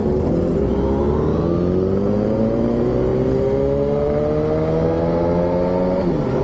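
Yamaha FZ-09's 847 cc inline-three engine on its stock exhaust pulling under acceleration at road speed, its revs climbing steadily for about six seconds, with wind rush. Near the end the revs drop briefly and the sound cuts off suddenly.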